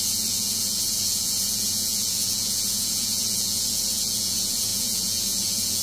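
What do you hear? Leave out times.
Ninja Foodi MAX multi-cooker releasing pressure: a steady, high hiss of steam venting through its release valve.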